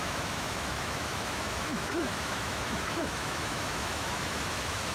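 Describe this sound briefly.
Steady rushing of cascading water from waterfalls and pool cascades, an even roar with no rhythm.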